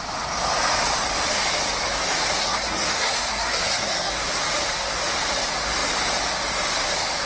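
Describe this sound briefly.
A train passing at speed.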